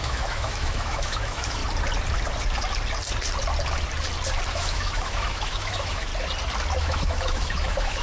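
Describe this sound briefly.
Shallow creek water trickling over rocks.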